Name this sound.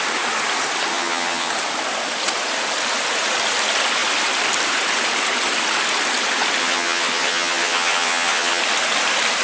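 stream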